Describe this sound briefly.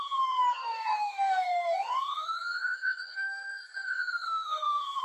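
Fire truck siren wailing: a loud rising and falling tone that climbs quickly, holds briefly at the top and slides down slowly.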